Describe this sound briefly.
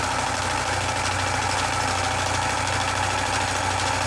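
Vintage Brother Pacesetter XL703 electric sewing machine running steadily while sewing a satin stitch: a motor whine over a rapid needle chatter.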